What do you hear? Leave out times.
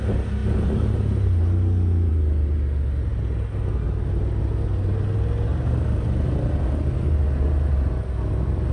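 Quad ATV engines running over sand dunes, a steady low rumble whose pitch rises and falls with the throttle.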